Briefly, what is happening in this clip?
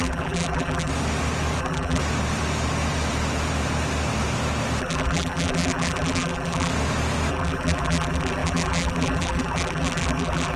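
Farm tractor's diesel engine running steadily under load, a loud, even drone.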